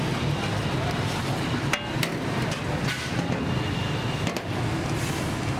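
A few sharp knocks and clicks, the clearest about one and a half seconds in, over the steady din of a busy street-food kitchen.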